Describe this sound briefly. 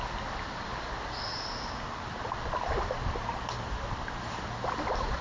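Small boat drifting on a slow creek.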